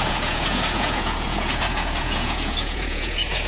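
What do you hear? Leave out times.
Mahindra Arjun 555 DI tractor's four-cylinder diesel engine running steadily under load while it drives a Shaktiman rotavator, whose spinning blades churn and break up dry soil clods.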